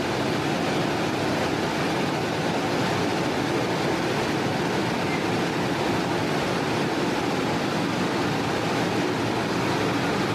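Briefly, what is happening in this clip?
Istobal M'Start rollover car wash gantry at work: its spinning brushes swish over the car's body amid water spray, a steady, loud rushing noise.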